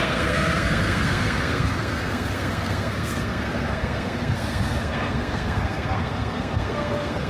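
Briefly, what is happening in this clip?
City street traffic: double-decker buses and cars running past in a steady wash of engine and tyre noise.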